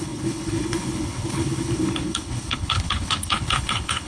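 A quick run of light, sharp clicks, several a second, starting a little past halfway after a quiet stretch.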